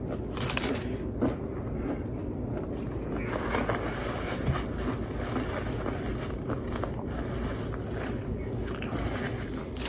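Close-up chewing and biting of crispy Popeyes fried chicken, wet mouth sounds with a few sharp crunches of the breading scattered through.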